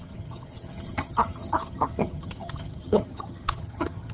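Young domestic chickens clucking in short scattered calls while pecking feed from a hand-held plastic cup, with quick sharp taps of beaks on the cup.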